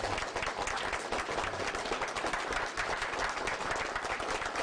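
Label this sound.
crowd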